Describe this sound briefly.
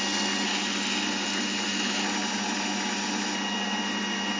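Metal lathe running and turning a small metal pin with a carbide-insert cutting tool.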